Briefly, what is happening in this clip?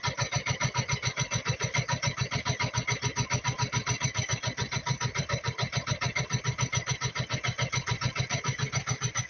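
Engine aboard an outrigger fishing boat running steadily with a fast, even chugging.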